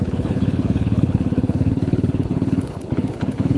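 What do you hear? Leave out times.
Motorcycle engine running steadily at low speed along a rough dirt track.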